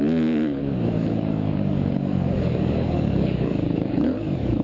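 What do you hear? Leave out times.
2011 KTM 350 XC-F's single-cylinder four-stroke engine under race throttle, heard from the rider's helmet, its pitch climbing and dropping over and over as the rider accelerates, shifts and backs off.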